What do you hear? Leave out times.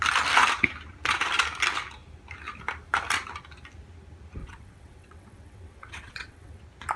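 Plastic Mega Bloks building blocks clicking and clacking as they are picked up, pressed together and rummaged through: many small sharp clicks.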